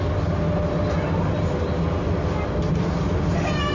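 Steady low rumble inside the cabin of a Transilien line H electric commuter train (a Z 50000 Francilien unit) running at speed. Near the end a brief high-pitched, slightly falling sound cuts in over the rumble.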